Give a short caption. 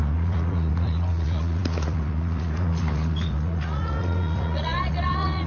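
Players' voices shouting across a softball field.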